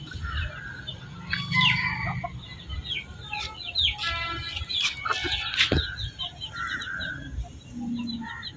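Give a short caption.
Domestic chickens calling: many short, high peeps from chicks mixed with hens' clucks.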